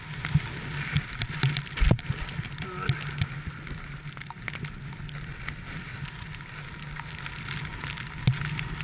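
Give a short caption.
Skis sliding and scraping over snow, heard through a GoPro worn by the skier, with a steady low rumble and a few sharp knocks.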